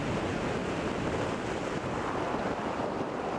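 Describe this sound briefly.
Wind noise from the airflow of a hang glider in flight, rushing over the microphone of a camcorder taped to the glider's control bar.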